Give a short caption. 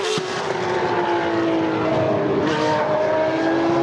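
Formula 1 cars' engines at high revs on track, the pitch climbing and dropping as they accelerate, shift gears and brake.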